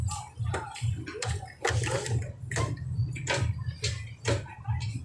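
Motor scooter's small engine running at low speed, a steady low pulsing hum, with irregular sharp ticks and clicks about twice a second over it.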